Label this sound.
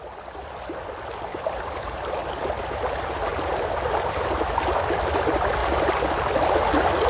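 river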